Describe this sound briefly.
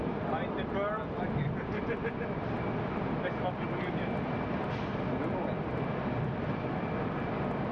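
Steady engine and road noise of a moving bus, heard from inside near the driver's cab, with people talking over it.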